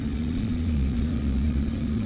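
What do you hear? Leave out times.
Motor vehicle noise.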